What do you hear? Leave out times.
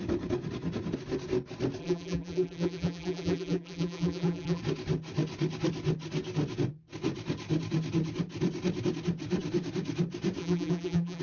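Steel handsaw ripping lengthwise down through a thick block of hardwood, in steady rhythmic back-and-forth strokes.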